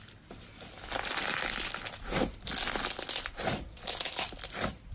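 Crunchy bingsu slime squeezed and pressed by hands, giving several bursts of crackling bubble crunches as the air pockets in the slime pop.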